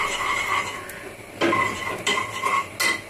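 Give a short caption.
Dishes and cutlery being handled.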